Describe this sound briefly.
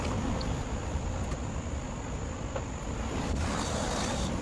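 Wind buffeting the microphone in a steady low rumble.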